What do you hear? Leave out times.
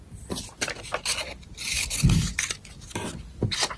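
Scissors snipping through paper picture cards, with paper rustling and sliding on a tabletop.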